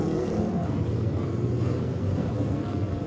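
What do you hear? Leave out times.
Several classic racing motorcycle engines running and revving together on a start grid, their pitches rising and falling over one another, as the bikes are sent away from the line in turn.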